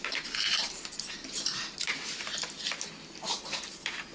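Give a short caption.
Raw celery being chewed close to the microphone: irregular crisp crunches and wet mouth sounds, scattered throughout with no steady rhythm.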